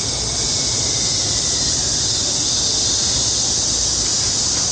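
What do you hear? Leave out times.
A cicada singing close by.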